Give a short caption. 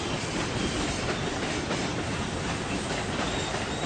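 NYC Subway R142 train rolling past, a steady rumble and clatter of steel wheels on the rails.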